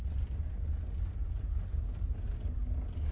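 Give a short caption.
Storm-force wind buffeting the microphone on a ferry's open deck at sea: a steady, heavy low rumble that flutters constantly, with no break.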